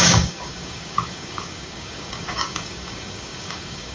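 Hands handling a Blu-ray steelbook case and its disc: one sharp plastic click just after the start, then a few faint light ticks and taps of fingers on the case and disc.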